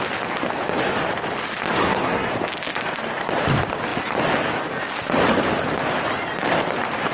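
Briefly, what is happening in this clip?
Many fireworks and firecrackers going off at once: an almost unbroken crackle of overlapping bangs and pops.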